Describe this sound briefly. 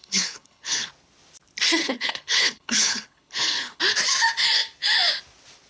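A young woman's breathy laughter and gasps in short bursts.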